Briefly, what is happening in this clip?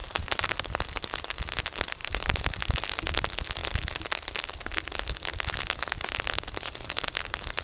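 Rain falling steadily, a dense crackle of drops on wet paving and boardwalk, with uneven low rumbling underneath.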